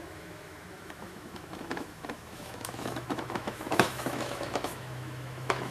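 Cardboard box handled and turned in gloved hands: rustling and scraping with light taps, the loudest a sharp knock about three and a half seconds in, and a low steady hum through the second half.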